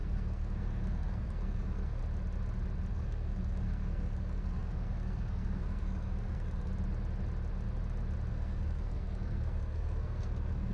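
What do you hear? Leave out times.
Beechcraft Musketeer's single piston engine and propeller running steadily, heard from inside the cabin.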